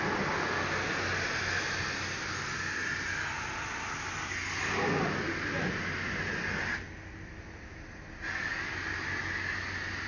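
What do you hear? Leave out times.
High-pressure spray wand at a self-serve car wash blasting water onto the concrete floor, a loud steady hiss.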